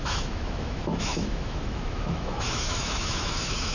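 Aerosol can of 3M Super 77 spray adhesive hissing: two short bursts, then a long continuous spray from about two and a half seconds in. He is laying on a heavier coat than usual for new foam.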